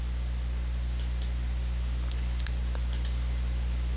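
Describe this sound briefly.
Computer mouse button clicking.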